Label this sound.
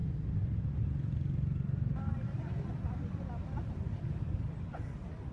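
wind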